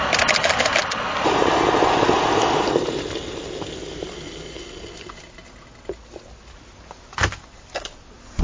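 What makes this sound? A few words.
camping stove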